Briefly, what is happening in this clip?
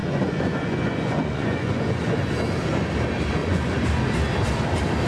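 Loaded freight cars of a long CN freight train rolling past at about 20 mph: a steady rumble of steel wheels on rail, with rhythmic clicking as the trucks cross rail joints.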